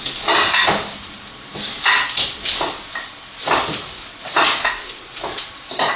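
Wooden rungs of a rope ladder knocking and clattering against the wall and each other as they are gripped and pulled on, a dozen or so irregular sharp knocks.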